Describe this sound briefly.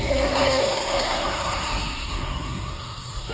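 Electric motor and propeller of a micro RC Carbon Cub fitted with a 3000Kv brushless motor.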